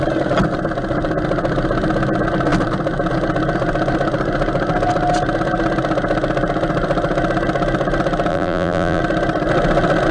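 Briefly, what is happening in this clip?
Ural sidecar motorcycle's flat-twin engine running steadily on the road, with wind and road noise.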